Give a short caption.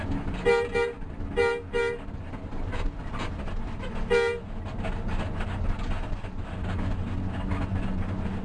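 Cabin noise of a Hino RK8 260 coach on the move: steady diesel drone, road noise and body rattles.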